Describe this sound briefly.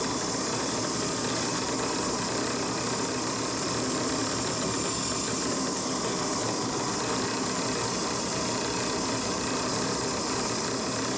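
A steel knife blade pressed against a spinning wire wheel on a belt-driven, motor-powered arbor. It makes a steady, harsh brushing noise over a low, even motor hum as the wire wheel scrubs scale off the freshly hardened file knife so the temper colours will show.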